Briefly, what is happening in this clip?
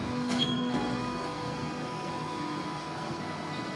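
Household baler's motor running with a steady hum.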